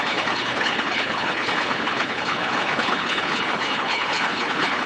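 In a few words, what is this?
passenger train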